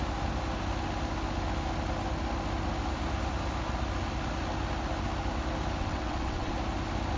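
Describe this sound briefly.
Fiat 640 tractor's four-cylinder diesel engine running steadily under load, powering a wheat thresher through its PTO shaft, mixed with the whir of the thresher's spinning drum and pulleys.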